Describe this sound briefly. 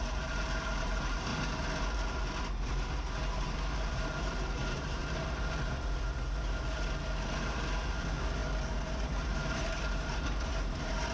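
Bobcat 463 skid steer's small diesel engine running loud and steady under the cab, with a steady whine over its rumble as the machine drives along pushing its plow blade.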